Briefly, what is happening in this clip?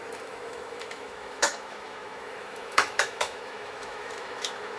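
Sharp taps and clinks of eggs being cracked on the rim of a nonstick pan and dropped into hot fried rice, a dozen or so separate clicks spread out, over a faint steady hiss.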